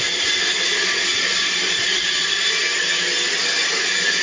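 Woodshop machinery running with a steady, even whir that does not change in pitch or load.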